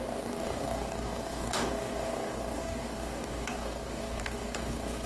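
1953 Carrier Silhouette room air conditioner running with a steady hum from its semi-hermetic compressor, which is building head pressure as the unit starts to cool. Several short sharp ticks sound over it, the loudest about one and a half seconds in.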